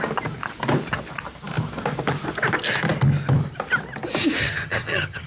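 Several men stifling laughter, with short breathy snorts and giggles, along with soft clicks and taps of playing cards being handled on a felt-covered table.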